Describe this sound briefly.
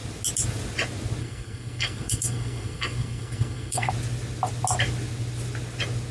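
Computer mouse clicking, a dozen or so short sharp clicks at irregular intervals, over a low steady hum.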